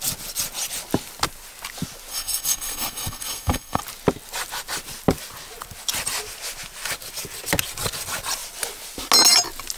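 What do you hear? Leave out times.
Knife cutting and scraping through raw goat meat and along the bones on a wooden table, with scattered short knocks as pieces and blade meet the table.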